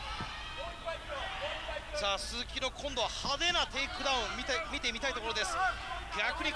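Arena sound of a fight: several men's voices calling out at once from ringside, sparse at first and then busier from about two seconds in, over a low steady hum.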